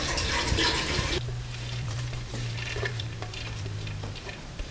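Wooden spoon stirring thick chicken curry in an aluminium pot, the sauce sloshing for about the first second and a half. Then a steady low hum with a few faint light clicks.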